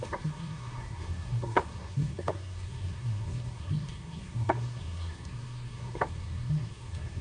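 Chickens clucking now and then, a short call every second or so, with faint bird chirps and a low background drone underneath.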